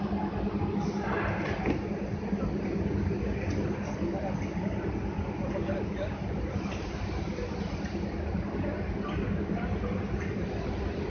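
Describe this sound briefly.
Steady machinery noise from a running automatic conveyor weighing line, a continuous hum with a few short sharp clicks scattered through it.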